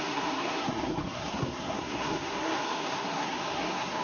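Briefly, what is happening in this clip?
Steady mechanical hum of a running Schmid fineblanking press, several even tones over a noisy background.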